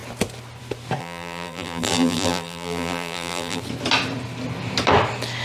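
Kitchen handling sounds as oven mitts are taken from a drawer and the open oven is reached into: scattered light clicks and clatters, then one sharp knock about four and a half seconds in, the loudest sound. A steady low hum runs underneath.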